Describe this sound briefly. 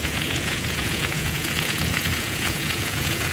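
Beef and bell-pepper kebab skewers sizzling steadily on a hot ridged grill pan.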